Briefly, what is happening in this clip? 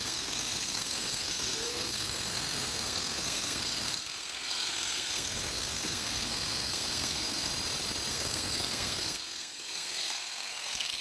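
Angle grinder cutting through a rounded-off steel drop link nut on a car's suspension.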